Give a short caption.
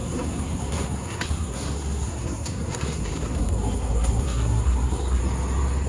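Outdoor ambience: insects chirring steadily at a high pitch, under a low rumble.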